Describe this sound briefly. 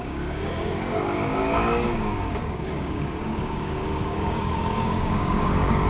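Motorcycle engine pulling away and accelerating.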